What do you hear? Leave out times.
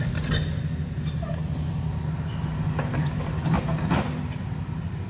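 Tracked excavator fitted with a hydraulic rock breaker, its diesel engine running steadily as it moves along the dirt road, with scattered clicks and clanks over the engine hum.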